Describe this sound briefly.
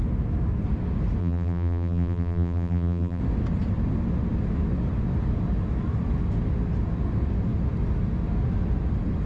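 Airbus A319 cabin noise at a window seat beside the wing on descent: a steady low rumble of the jet engines and airflow, with a faint steady hum above it.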